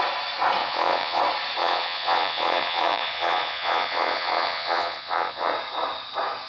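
Sound-equipped model PRR L1 2-8-2 steam locomotive playing its exhaust chuff as it pulls a train at low speed: an even beat of about three chuffs a second over a constant hiss, from a small onboard speaker.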